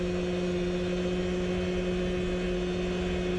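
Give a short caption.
TPR 86cc big-bore scooter engine at full throttle, holding a steady high-pitched drone near 11,000 rpm while the CVT, set up with 8-gram sliders, shifts up under load.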